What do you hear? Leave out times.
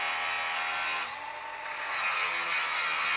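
Milwaukee angle grinder cutting into an S7 tool-steel round bar held in a vise, its pitch shifting as it is pressed into the cut and eased off.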